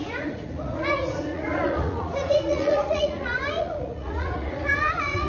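Several children talking and calling out over one another, their voices high-pitched and overlapping.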